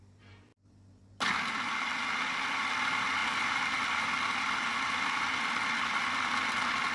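Electric food processor switched on about one and a half seconds in, its motor and blade running steadily and loud as it grinds drained milk curds into smooth cream cheese.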